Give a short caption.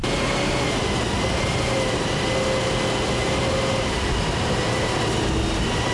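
An M109 self-propelled howitzer on the move, its diesel engine and tracks running steadily with a low rumble and a steady whine.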